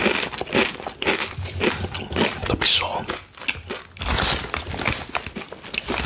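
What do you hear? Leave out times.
Close-miked crunching and chewing of Takis Intense Nacho rolled tortilla chips: dense, rapid crisp crunches as the chips are bitten and chewed, with brief softer gaps.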